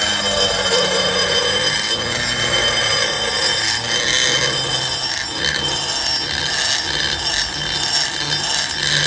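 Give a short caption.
Electric pencil die grinder running at high speed with a steady high whine as its bit grinds out a port in a motorcycle cylinder head during porting.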